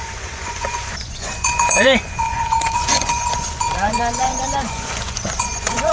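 Farm animals calling in an open field: a short, loud, quavering call about one and a half seconds in, then a longer, lower call that rises and falls near the middle.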